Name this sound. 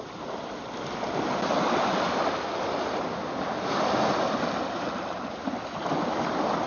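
ocean waves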